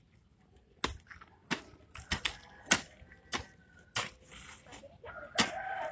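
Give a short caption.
Flat-bladed hand hoe chopping and scraping into loose garden soil, breaking it up for a new planting bed.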